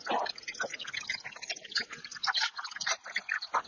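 Water dripping and splashing in quick, irregular drops.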